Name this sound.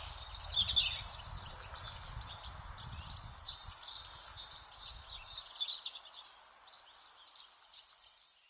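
songbirds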